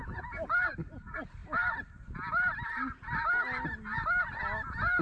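Geese calling: many short, high honks overlapping in a continuous flock chatter.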